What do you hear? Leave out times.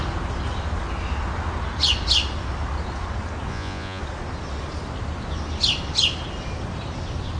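Indian peafowl calling.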